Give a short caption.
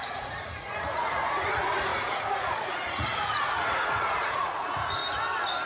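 Game sounds of a basketball game in a gym: a ball being dribbled on the floor.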